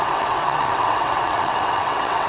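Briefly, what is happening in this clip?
Ryobi 370 W bench grinder running with a steady low hum while a diamond dresser is drawn across its aluminium oxide wheel, giving a continuous grinding hiss as the wheel surface is renewed.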